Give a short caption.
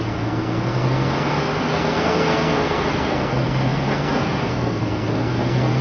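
Stock Nissan Patrol's engine working hard under heavy load as it climbs a steep rocky hill: a steady, loud running note that rises a little and settles, over the scrabble of tyres on loose rock and dirt. Straining but short of power for the climb.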